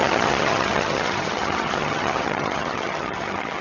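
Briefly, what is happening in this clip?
Small waves washing onto a sandy river beach.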